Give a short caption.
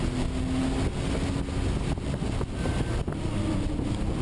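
Audi B5 S4's twin-turbo V6 heard from inside the cabin under hard driving, its pitch climbing as it accelerates and dropping as it shifts or lifts for corners, over a steady rush of road and wind noise.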